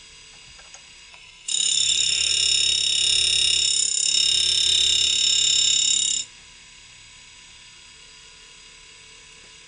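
Tool grinder motor running with a steady hum. About one and a half seconds in, the wheel grinds the end of a 2-flute end mill with a loud, high-pitched whine for about five seconds, dipping briefly midway, then drops back to the motor hum.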